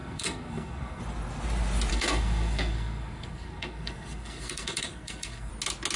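Clicks and rattles of plastic as the clear plastic paper guide on an Epson LQ-2190 dot matrix printer is handled. There is one louder snap about two seconds in, and a run of small quick clicks near the end.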